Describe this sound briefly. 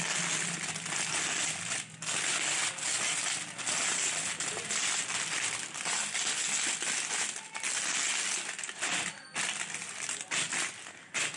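Clear plastic packaging bag crinkling and rustling as it is handled, with irregular crackles and one louder sharp crackle late on.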